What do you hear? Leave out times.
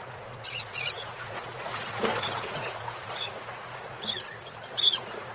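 Birds chirping: short, high calls repeated irregularly.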